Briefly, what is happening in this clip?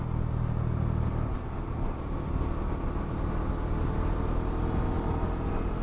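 Motorcycle engine running on the road with heavy wind rush on the microphone; the engine note rises and falls gently as the throttle changes.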